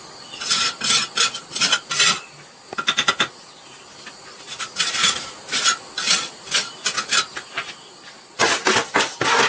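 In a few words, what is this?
bricklaying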